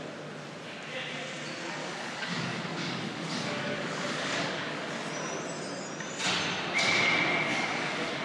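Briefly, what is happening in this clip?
Ice hockey rink ambience: a steady hubbub of spectators' voices, broken by several sharp cracks of sticks and puck against the ice and boards.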